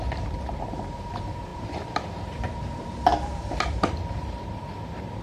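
A few light clicks and knocks from a perforated stainless-steel basin of blanched cauliflower florets being handled, the loudest cluster about three to three and a half seconds in, over a faint steady tone.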